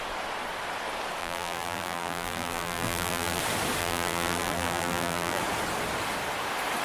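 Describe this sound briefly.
Steady wash of the sea and wind on the microphone.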